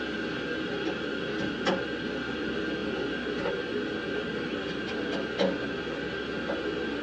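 Three sharp clicks and knocks of hands handling metal parts and fittings under a wall-hung boiler, spaced a few seconds apart, over a steady background hum.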